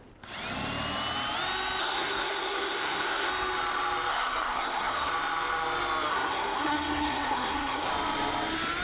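Cordless drill with a step drill bit boring a hole through a wooden truck bed board: a steady motor whine that starts about half a second in, climbs in pitch a second later, sags slightly while it cuts and stops just before the end. The step bit is taken through far enough to leave a small pilot hole on the far side of the board.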